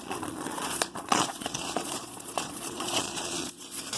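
Plastic shrink wrap on a trading card box being torn and crinkled off by hand, in irregular crackling bursts.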